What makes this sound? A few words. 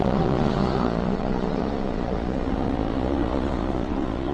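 engine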